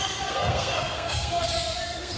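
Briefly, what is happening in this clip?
Live game sound of a basketball game on a hardwood gym floor: the ball bouncing and indistinct voices from players and spectators, echoing in the large hall.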